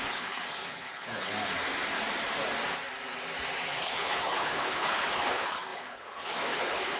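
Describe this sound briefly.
Loud, steady white-noise hiss, briefly dipping a few times, played as a stand-in for the noise of a ship's power plant in a microphone test.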